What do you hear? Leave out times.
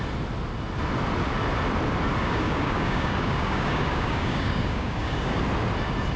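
Road traffic noise.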